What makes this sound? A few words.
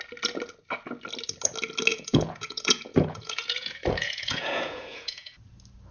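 eating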